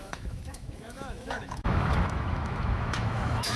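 Outdoor baseball-game sound with faint voices. About halfway through it switches abruptly to a louder, steady rumbling noise. Near the end a single sharp smack is heard as the pitched ball strikes the batter.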